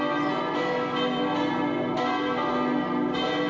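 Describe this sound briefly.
Four swinging church bells ringing together in full peal: two cast in 1804, tuned G and E, and two cast in 1855, tuned D and B. Their strokes overlap in dense, unbroken ringing.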